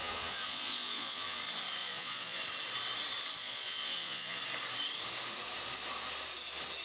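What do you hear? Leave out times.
Table saw running continuously while cutting wooden boards into strips.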